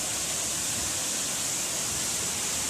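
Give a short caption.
Muddy floodwater rushing in a steady, even torrent down a concrete channel.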